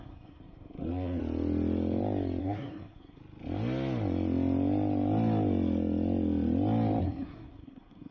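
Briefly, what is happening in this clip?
Sherco 3.0i F 300 cc four-stroke single-cylinder enduro motorcycle engine revved in repeated short bursts, its pitch rising and falling within each burst, dropping back to a low idle in between while the bike is ridden slowly over steep, rocky ground.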